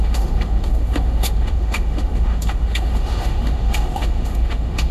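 Metal chopsticks clicking against a stainless-steel lunch tin, with chewing, as scattered sharp clicks over a steady low rumble from the idling truck engine.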